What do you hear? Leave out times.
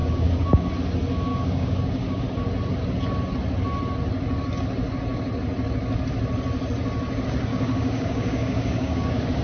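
A fire engine's diesel engine rumbles steadily as it pulls out of the station, with a faint repeating beep.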